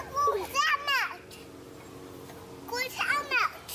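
A toddler's high-pitched wordless vocalizing, its pitch sliding up and down: one spell at the start and another about three seconds in.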